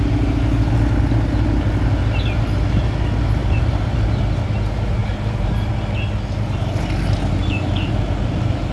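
Vehicle on the move along a road: a steady low rumble of engine and road noise, with a few faint short chirps.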